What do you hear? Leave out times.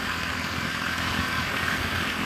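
Motorcycle engine running steadily at cruising speed, with wind rumbling on the microphone in gusts.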